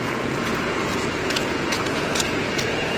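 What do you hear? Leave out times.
Steady city street traffic noise, an even wash of road sound.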